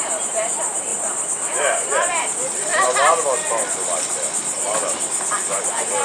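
Outdoor insect chorus: a steady, rapidly pulsing high-pitched buzz that runs without a break, with indistinct voices in the background.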